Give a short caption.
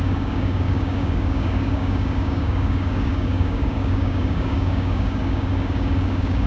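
Diesel car cruising at motorway speed, heard from inside the cabin: a steady low engine drone mixed with tyre and road noise.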